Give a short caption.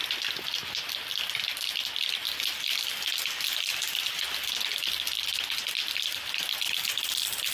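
Heavy rain pattering steadily on leaves and soil, with a stream of runoff water splashing into a plastic bucket.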